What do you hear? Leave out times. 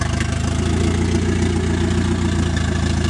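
Turbocharged Nissan CA20ET 2.0-litre four-cylinder engine idling.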